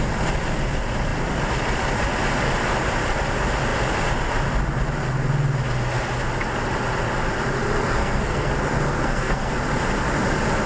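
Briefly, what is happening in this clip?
2014 Ford Fiesta ST with its 1.6-litre turbocharged four-cylinder running hard at track speed, heard from inside the cabin: steady engine, tyre and wind noise, with the engine note shifting in pitch now and then.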